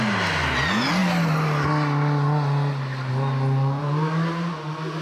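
Volkswagen Polo G60 hillclimb car's engine: the revs fall as it comes through the bend, then it revs up sharply about a second in and holds a steady high note under hard acceleration.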